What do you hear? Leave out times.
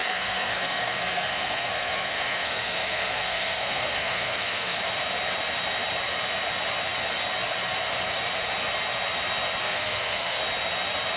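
Handheld hair dryer blowing steadily.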